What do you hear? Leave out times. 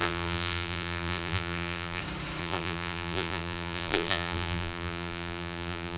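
Shredded vegetables sizzling as they fry in oil in a large aluminium pot over a wood fire, with a steady hiss.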